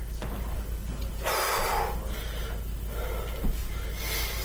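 A woman breathing out hard with effort while curling and pressing dumbbells: a strong exhale about one and a half seconds in and a softer one near the end.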